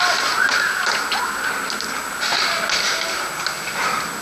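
Scattered faint sharp pops of paintball markers firing across the field, with two louder cracks about a second in and just before three seconds.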